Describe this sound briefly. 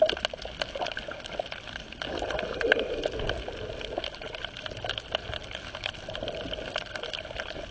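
Muffled water noise picked up underwater while snorkeling, steady, with scattered faint clicks.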